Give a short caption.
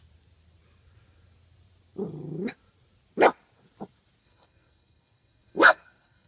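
Long-haired dachshund barking at a frog.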